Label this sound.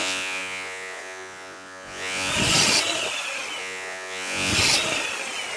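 woodworking tool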